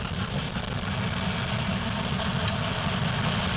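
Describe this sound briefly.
Three Shay geared steam locomotives working hard side by side, their rapid exhaust chuffs running together into a dense, continuous chatter that grows gradually louder as they approach.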